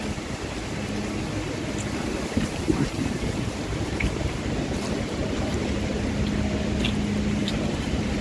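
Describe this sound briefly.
City street ambience: a steady low rumble of traffic and idling vehicle engines.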